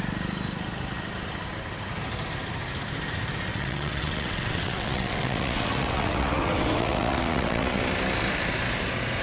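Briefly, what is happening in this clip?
Town street traffic: vehicle engines running and passing, with a steady low rumble.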